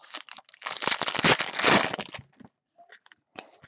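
Crinkling and crackling of trading cards and their packaging being handled close to the microphone, a dense burst lasting about two seconds.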